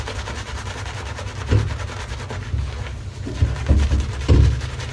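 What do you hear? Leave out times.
Shaving brush scrubbing soap lather on a face: a steady, fine crackly rubbing.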